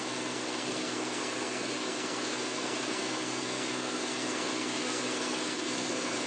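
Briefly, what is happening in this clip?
1987 Massey Ferguson 850 combine running under load as it harvests corn: a steady engine and machinery drone with a low hum, growing louder as the combine comes closer.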